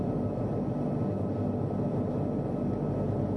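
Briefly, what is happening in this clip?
Cabin noise inside an Airbus A340-500 in flight: a steady drone of its four Rolls-Royce Trent 500 turbofans and rushing air, with several steady hum tones under it. The sound shifts abruptly in tone.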